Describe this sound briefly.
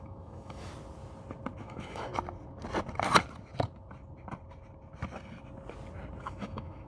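A cardboard supplement carton being handled and opened, and a plastic capsule bottle slid out of it: scattered paper scrapes and clicks.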